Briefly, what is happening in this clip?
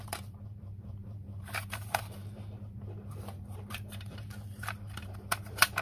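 Hand-handling of plastic cassette gear: scattered clicks, clacks and rattles of a cassette tape and its clear plastic cases being handled.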